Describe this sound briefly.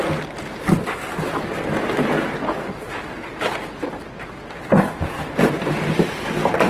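Cardboard box flaps and a plastic wrapping bag being handled: irregular rustling and crinkling, with a few sharp cardboard knocks.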